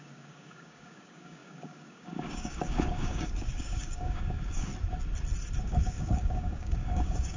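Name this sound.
wind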